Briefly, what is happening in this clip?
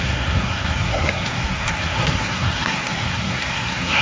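Wood campfire crackling, with sharp irregular pops throughout.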